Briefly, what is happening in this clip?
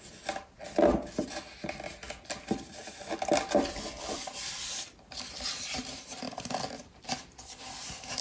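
Wet watercolour paper being rubbed, pressed and folded over the edges of a wooden art panel, with scattered taps and knocks of the panel on the table.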